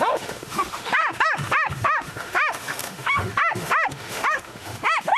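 Small dogs yapping at a downed kudu bull: a rapid series of short, high yips, about two a second, each rising and then falling in pitch.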